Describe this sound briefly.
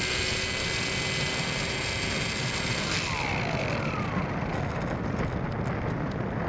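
Model aeroplane's motor and propeller heard from a camera riding on the plane, under a steady rush of wind over the microphone.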